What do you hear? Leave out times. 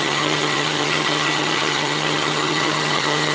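Electric countertop blender running as it blends banana and avocado with milk into a smoothie.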